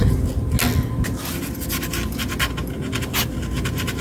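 Pencil scratching on a wooden board, a run of short quick strokes through the middle, as a notch is marked out.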